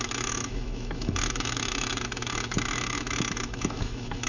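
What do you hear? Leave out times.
Plastic flip tiles of a 1970 Howard Miller flip clock with a Copal 101 mechanism clattering as the time is run forward by hand. The tiles flick over in fast runs.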